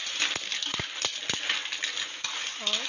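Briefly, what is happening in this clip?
Clams in their shells sizzling in a wok.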